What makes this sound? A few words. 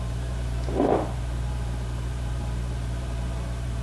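hum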